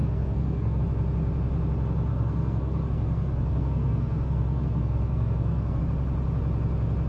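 Tractor engine running steadily under PTO load, driving a grain cart's unloading auger as it pours soybeans into a semi trailer, heard from inside the tractor cab.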